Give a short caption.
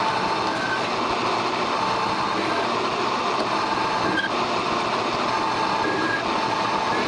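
Grizzly G0750G gunsmithing lathe running and turning down a carbon-steel rod, a steady mechanical noise with a faint whine.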